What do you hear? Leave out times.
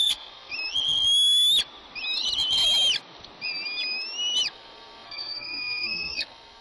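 Bald eaglets begging for food.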